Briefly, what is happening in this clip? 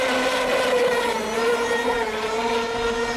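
Radio-controlled racing multihull boat's 3.5cc two-stroke glow engine running at full throttle, a high buzzing whine. The pitch holds fairly steady.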